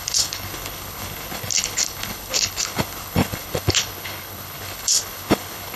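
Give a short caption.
Small board-mounted relays clicking as they switch: about a dozen faint, sharp clicks at irregular intervals.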